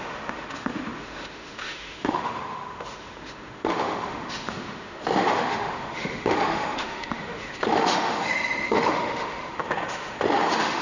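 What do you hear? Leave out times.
Tennis rally on an indoor court.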